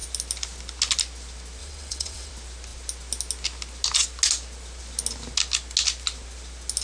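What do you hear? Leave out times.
Computer keyboard keys and mouse buttons clicking irregularly, singly and in short quick runs, over a steady low hum.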